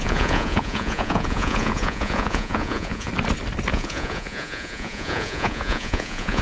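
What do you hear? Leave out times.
Mountain bike descending a rocky, gravelly trail at speed: the tyres crunch and crackle over loose stones and the bike clatters over rocks, with wind rushing over the microphone.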